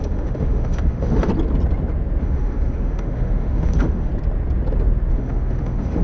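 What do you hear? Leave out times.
Safari 4x4's engine running steadily as it drives over a rough dirt track, picked up by a camera on the vehicle's roof, with many small knocks and rattles from the bodywork.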